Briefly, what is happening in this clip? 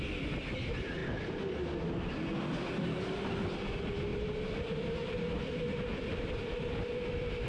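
Go-kart engine running at racing speed, its steady drone dipping in pitch several times and climbing back as the kart slows and speeds up again, over a constant rumble.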